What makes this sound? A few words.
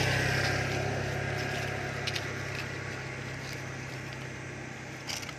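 vehicle engine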